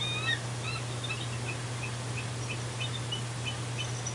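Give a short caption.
A pair of bald eagles calling at the nest.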